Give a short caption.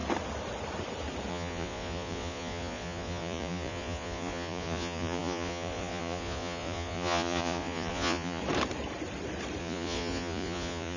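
A rushing rocky stream runs steadily as an even hiss.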